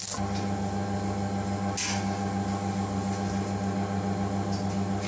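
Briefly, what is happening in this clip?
Rice and chicken tikka pieces sizzling in a black pan on a gas burner while a spatula stirs and tosses them, with frequent sharp clicks and scrapes of the spatula against the pan.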